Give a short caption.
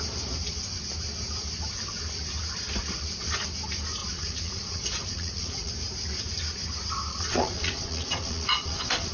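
Kitchen tap running steadily into a sink during dishwashing, with scattered clinks and knocks of dishes.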